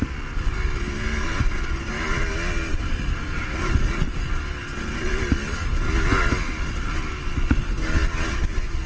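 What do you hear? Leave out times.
Dirt bike engine heard up close from an on-board camera, revving up and down over and over as the bike is ridden through a tight trail, under a constant rumble of bumps and wind on the microphone.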